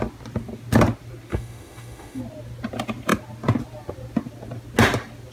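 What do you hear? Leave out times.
Handling noise: scattered sharp clicks and knocks at an uneven pace.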